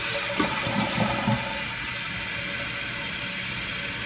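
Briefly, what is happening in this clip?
Toilet flushing and its tank refilling through a newly fitted Fluidmaster fill valve: a steady rush of water.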